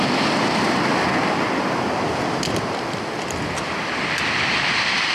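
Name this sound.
surf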